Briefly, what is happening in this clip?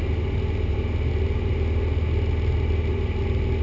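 1974 Cessna 172's four-cylinder Lycoming engine and propeller running steadily in flight, heard from inside the cabin as a loud, even drone with a strong low hum.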